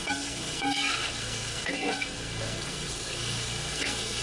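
Sliced onions and chillies sizzling while being sautéed in oil in a wide metal pan, stirred with a metal spoon that scrapes and knocks against the pan several times, each knock leaving a brief metallic ring.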